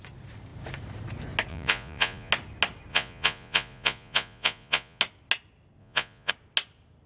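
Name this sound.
hammer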